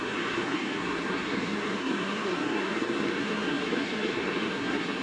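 Xiaomi robot vacuum-mop running, a steady whirring hum of its suction fan and motors as it drives across a hard tiled floor.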